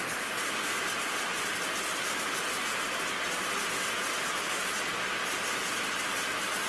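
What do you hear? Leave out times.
Engine lathe running and turning an eccentric diameter on a weld-repaired steel shaft, the cutting tool taking a cut against the offset surface. A steady, even mechanical noise with a hiss of cutting.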